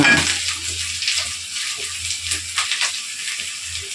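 Boiled rice being tipped and spread in layers into a cooking pot on the stove. There are soft rustles and light ticks of grains and plate over a faint steady hiss, with a short vocal sound right at the start.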